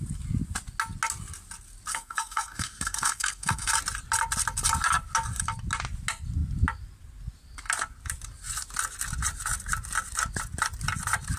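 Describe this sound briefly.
Ratchet wrench clicking in quick runs with pauses between, as the oil sump pan bolts are undone. A low rumble runs underneath.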